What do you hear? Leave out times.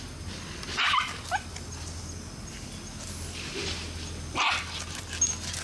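Shiba Inu puppies giving a few short, sharp barks.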